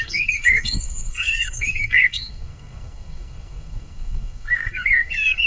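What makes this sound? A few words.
bird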